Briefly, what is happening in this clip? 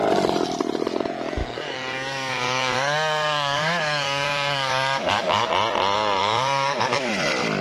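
Two-stroke gasoline chainsaw cutting through coconut palm trunk. The engine runs continuously.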